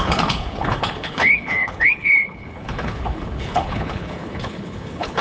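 Two short whistles about half a second apart, each a quick upward swoop that settles briefly on one held note, a person whistling at cows. Around them come scattered knocks and clatter from cows moving through the barn on the slatted floor.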